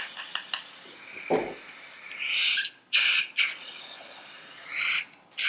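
Surgical suction hissing in irregular surges in the open mouth during oral surgery, with a single dull thump about one and a half seconds in.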